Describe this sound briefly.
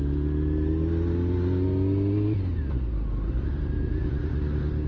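Honda motorcycle engine accelerating.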